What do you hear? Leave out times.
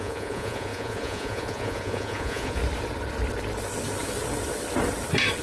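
Grated onions frying in oil in a stainless steel pot, with a whole chicken laid on them, giving a steady gentle sizzle. There are a few sharp knocks.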